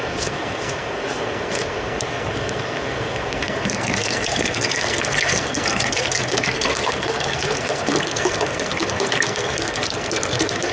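Water pouring from a plastic canteen into a metal canteen cup, starting about three and a half seconds in with a steady splashing trickle. Before it there are a few faint clicks of handling.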